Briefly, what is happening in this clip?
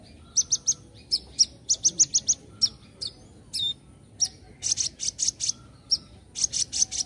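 Kolibri ninja sunbird (konin) singing.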